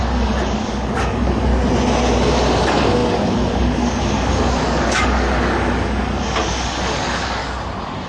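A vehicle engine running low and steady, easing off over the second half, with four sharp metallic clanks from the car-transporter trailer spaced a second or two apart.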